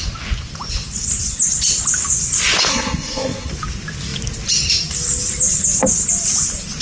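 Birds chirping faintly: short, high, falling notes repeated on and off, with a couple of soft knocks, one about three seconds in and another about six seconds in.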